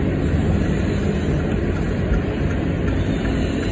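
Steady low rumble of a distant helicopter in flight, with a faint steady hum.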